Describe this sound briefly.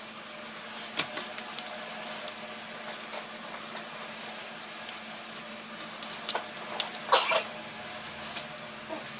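Kitchen handling sounds while fish fillets are buttered by gloved hands: scattered soft clicks and knocks.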